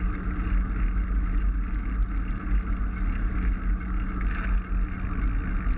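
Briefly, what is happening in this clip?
Steady wind rumble on the microphone with tyre and rolling noise from a bicycle being ridden, plus a faint steady hum underneath.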